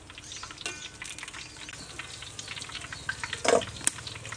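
Hot oil sizzling and crackling on a freshly deep-fried whole chicken just lifted from the wok, with one louder knock about three and a half seconds in.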